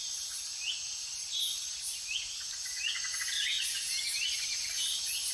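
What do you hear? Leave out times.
Forest ambience: many short bird chirps and calls, with a few quick trills, over a steady high-pitched insect drone.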